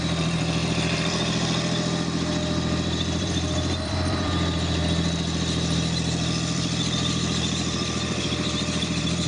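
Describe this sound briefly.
Challenger armoured recovery vehicle's V12 diesel engine and tracks as it manoeuvres, with a high whine over the engine.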